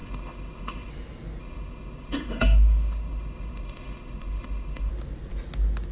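Scattered light clicks and taps, with one louder sharp clink that rings briefly about two and a half seconds in, over a steady low hum.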